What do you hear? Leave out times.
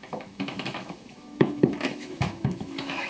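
Hands and climbing shoes knocking and scuffing on wooden holds and a plywood climbing board.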